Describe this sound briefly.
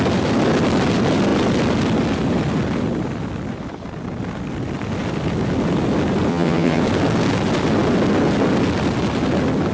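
Rushing airflow on the onboard camera of a Predator 2 F3F slope-racing glider in flight, an unpowered model with no motor.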